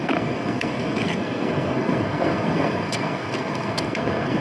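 Steady wash of sea surf against rocks, broken by a few sharp clicks of a metal blade striking rock: the loudest is a knock about a third of a second in, followed by lighter clicks.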